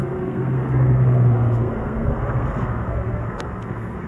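Low engine rumble with a steady hum, loudest about a second in and easing off near the end.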